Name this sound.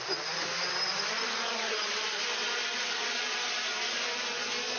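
quadcopter drone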